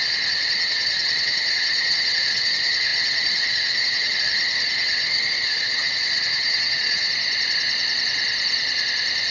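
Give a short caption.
Steady chorus of night insects, a continuous high trilling.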